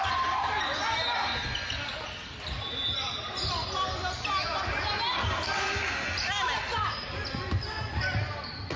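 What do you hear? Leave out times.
Basketball game on a hardwood gym floor: the ball dribbling with repeated thuds, sneakers squeaking on the court, and players and spectators calling out, all echoing in a large gym.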